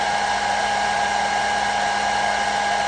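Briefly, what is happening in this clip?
Hair dryer running steadily: an even rush of air with a constant whine from its motor.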